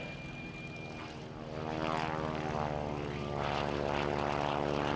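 Radial engine and propeller of a Boeing Stearman biplane running steadily in a low, close pass, growing louder about two seconds in.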